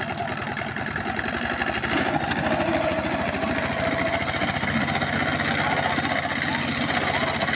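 Two-wheel power tiller's single-cylinder diesel engine running under load with a rapid, steady knocking beat as it pulls a trolley loaded with harvested rice through deep paddy mud; it gets louder about one and a half seconds in.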